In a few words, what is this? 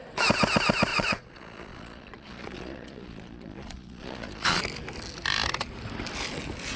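airsoft gun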